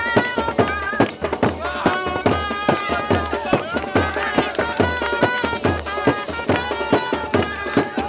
Shivala, Varanasi, Uttar Pradesh, Indien - wedding party
met a wedding procession while walking along the ghats at the ganges (recorded with early OKM binaural and a sony dat recorder)